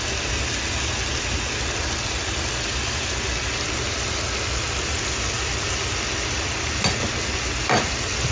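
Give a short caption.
Chicken and vegetables frying in avocado oil in a nonstick skillet, a steady sizzle.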